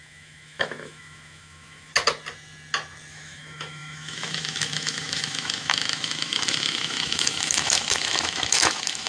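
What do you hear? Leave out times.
Model diesel locomotives running on a model railroad: a rushing wheel-and-motor noise swells and fades as a unit passes close.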